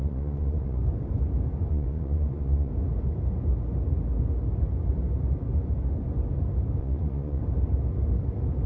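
Steady cabin noise of a jet airliner on its descent to land: engine and airflow rush heard from inside the cabin, even throughout and heaviest in the low range.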